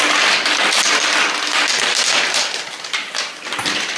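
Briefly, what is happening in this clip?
Plastic bottle caps clattering and clicking against a wooden tabletop and each other as they are tipped out of zip-top plastic bags and spread by hand, with the bags crinkling. The clicks come thick and irregular.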